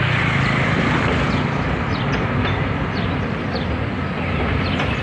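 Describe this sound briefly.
Freight train of loaded open gondola wagons rolling along the track, a steady rumble of wheels on rails with many rapid clicks.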